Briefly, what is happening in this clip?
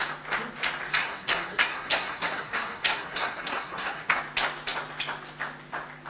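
Scattered hand clapping from a small group of people.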